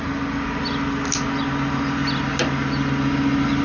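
Revo folding knife being opened: a sharp click about a third of the way in as the blade snaps out, and a fainter click a second or so later. A steady low hum runs underneath.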